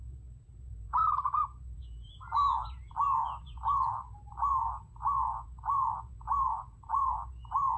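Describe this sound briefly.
Zebra dove cooing.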